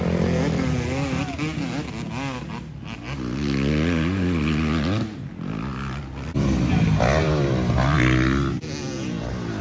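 Dirt bike engines revving hard, the throttle blipped again and again so that the pitch keeps rising and falling.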